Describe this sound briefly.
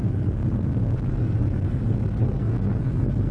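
Boeing 737-700's CFM56-7 turbofan engines at takeoff power, heard from inside the cabin over the wing.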